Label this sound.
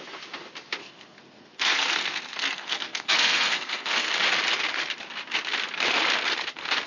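groundsheet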